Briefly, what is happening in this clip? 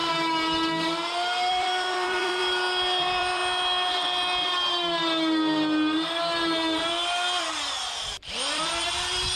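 Vonroc oscillating multi-tool running under load against old wood, a loud high-pitched buzz whose pitch rises and sags as the blade is pressed into the timber and eased off.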